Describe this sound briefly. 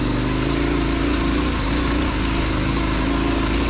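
KTM 1090 Adventure's V-twin engine running steadily while riding a rocky off-road trail, with little change in pitch.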